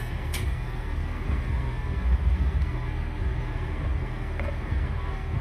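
Rear of a C5 Corvette being let down off its jack onto freshly fitted lowering bolts: two sharp clicks less than half a second in, over a steady low rumble.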